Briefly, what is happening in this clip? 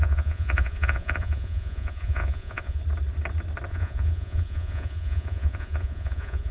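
Suzuki SJ413 4x4's four-cylinder engine running low and steady as the vehicle crawls over a muddy, rocky trail. Scattered knocks and clatters come from the body, suspension and tyres working over the rough ground.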